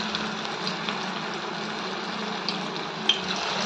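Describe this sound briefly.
Bonda batter deep-frying in hot oil in a steel kadai: a steady sizzle with scattered small pops.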